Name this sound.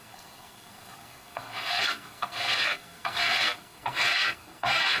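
knife scraping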